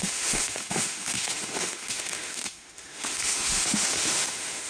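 Footsteps crunching through dry leaf litter and brush, with sharp twig snaps and clicks; the steps pause briefly just before the three-second mark, then brush rustles against clothing.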